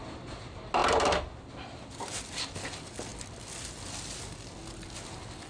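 A full dust bag being pulled out of a shop dust extractor and handled. There is one loud crumpling rustle about a second in, lasting about half a second, then fainter rustles and knocks.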